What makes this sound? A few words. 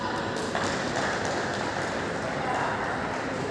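table tennis ball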